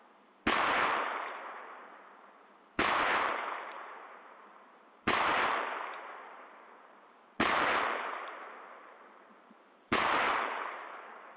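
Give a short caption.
A Ruger Single Six revolver firing .22 Magnum rounds.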